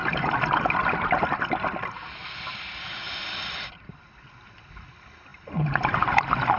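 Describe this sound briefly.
Scuba regulator exhaust.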